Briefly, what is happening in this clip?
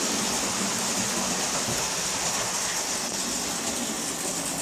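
A model train running on the layout track with the steady whirr and rattle of its motor and wheels on the rails.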